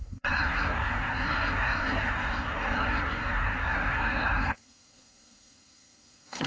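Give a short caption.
A large flock of geese calling in flight.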